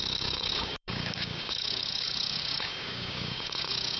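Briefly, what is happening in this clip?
Domestic cat purring steadily.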